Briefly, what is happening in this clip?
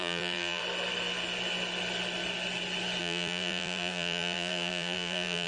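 達新牌 electric citrus juicer's motor spinning the reamer as a lime half is pressed down on the cone.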